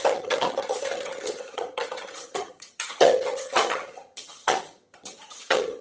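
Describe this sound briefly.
Plastic party cups clattering and bouncing on a wooden tabletop as a stacked tower of them is shot down by a homemade syringe revolver.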